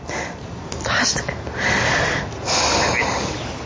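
Whispered speech: a voice whispering the name Rania in several short breathy bursts.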